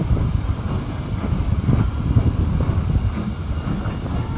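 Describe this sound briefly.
Passenger carriages of a steam-hauled train rolling past, with a steady rumble and wheels clacking over the rail joints.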